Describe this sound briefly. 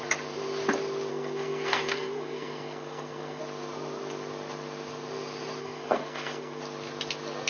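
Scattered light metallic clicks and taps of a hand tool working at the carburettor mountings of a motorcycle engine, over a steady background hum.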